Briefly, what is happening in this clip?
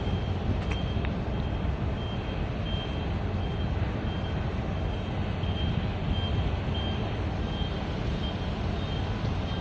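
Steady, low heavy-engine rumble.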